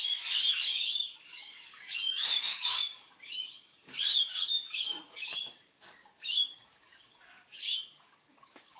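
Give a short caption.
Rainbow lorikeets screeching in irregular bursts of shrill chatter.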